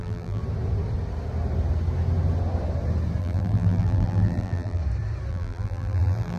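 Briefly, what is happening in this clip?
Truck engines running under load during a winch recovery of a pickup stuck in a deep snow rut.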